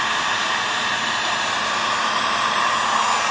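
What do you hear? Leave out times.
Electric heat gun blowing steadily, held on old painted wooden trim to heat the paint until it bubbles.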